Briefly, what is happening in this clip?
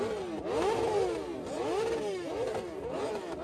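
Several motorcycle engines revving over one another, their pitch climbing and dropping again and again, with one steady engine note held underneath.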